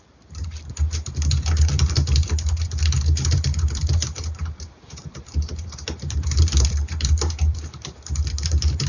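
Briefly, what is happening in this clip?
Typing on a Logitech MX Keys Mini's low-profile scissor keys: a quick, steady patter of soft key clicks with a light thud under them.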